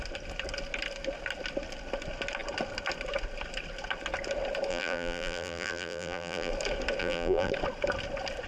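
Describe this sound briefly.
Underwater ambience picked up by a GoPro in its housing.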